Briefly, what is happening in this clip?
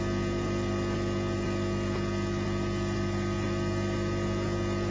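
Steady electrical mains hum with a stack of overtones over a light static hiss, at the same level throughout, with a few faint ticks; no osprey calls stand out.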